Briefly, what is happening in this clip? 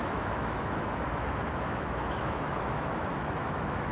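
City road traffic: many cars and buses blending into one steady, even noise, with no single vehicle standing out.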